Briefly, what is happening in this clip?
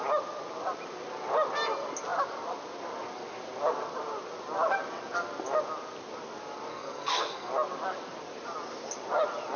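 A flock of Canada geese honking almost continuously, many short overlapping calls from birds on the water.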